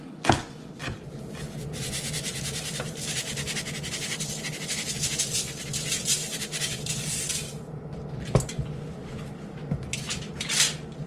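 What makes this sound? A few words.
spice grinder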